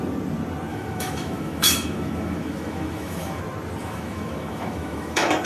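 Steady low hiss of spices frying in ghee in a nonstick kadhai on a lit gas burner, with a light clink about one and a half seconds in. Near the end come two sharp metallic knocks as the pan is gripped by its handles and shifted on the burner grate.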